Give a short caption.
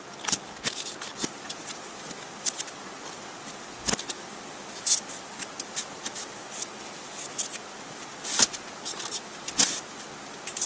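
TIG welding of stainless steel grille slats.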